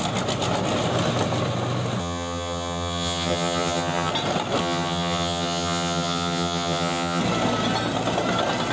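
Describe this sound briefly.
Komatsu D31E bulldozer's diesel engine running steadily.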